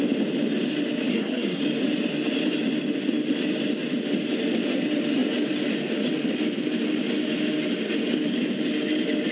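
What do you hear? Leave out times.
Double-stack intermodal freight cars rolling past: a steady rumble and rattle of wheels on rail.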